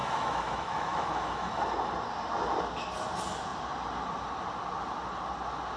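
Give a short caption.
MUNI Metro light-rail train pulling out of an underground station, its steady rumble of wheels and motors slowly fading as it runs off into the tunnel.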